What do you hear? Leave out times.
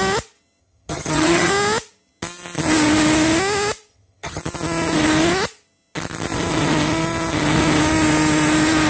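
High-voltage arc from a homemade 12 V electric fishing inverter, its output wires drawn against a steel adjustable wrench.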